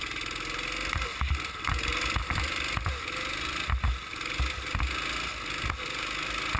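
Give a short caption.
Go-kart engine running under the driver, its pitch rising and falling through the corners. Wind rumbles on the microphone, and short knocks and thumps come through the chassis.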